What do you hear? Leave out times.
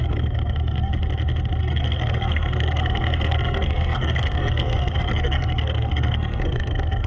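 Engine of a Predator 400-class dirt-track race car, heard from an onboard camera, running hard at racing speed. It holds a steady, loud drone throughout.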